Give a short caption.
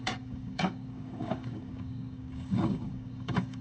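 Handling noise: several sharp knocks and clicks of a plastic keyboard case and a screwdriver being moved about on a wooden desk, over a steady low electrical hum.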